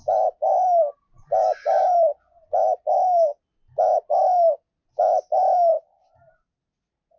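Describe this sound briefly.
Spotted dove cooing: a few loud short coo phrases with softer coos between.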